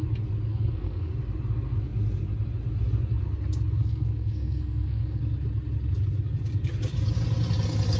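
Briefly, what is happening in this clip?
Duramax turbodiesel pickup engine heard from inside the cab.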